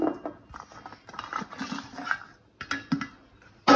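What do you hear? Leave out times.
Peeled garlic cloves, shallots and ginger pieces tipped off a steel plate into a steel bowl of raw chicken: soft scattered taps and patters.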